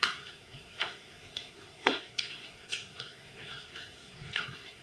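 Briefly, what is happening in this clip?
Close-miked chewing: a person eating.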